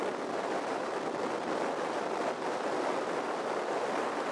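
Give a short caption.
Steady, loud rush of wind over the microphone mixed with engine and water noise from a powerboat running fast across choppy water.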